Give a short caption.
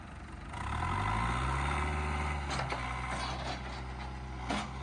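2009 JCB 3CX backhoe loader's four-cylinder diesel engine running as the loader arms work the bucket.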